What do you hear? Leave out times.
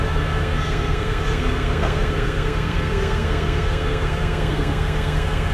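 Diesel train engine idling with a steady low hum.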